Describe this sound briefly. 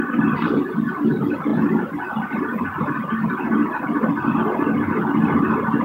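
A steady mechanical hum, unchanging throughout.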